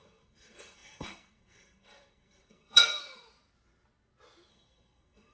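Hard breathing during a jerk with two 22 kg kettlebells: a softer knock about a second in, then a loud metal clank with a short ringing tone as the bells drop back into the rack position at the chest and knock together.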